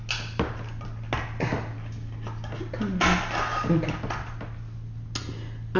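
Plastic straw pushed down through the plastic lid of a fountain-drink cup, with several short clicks and knocks of plastic as the cup and lid are handled.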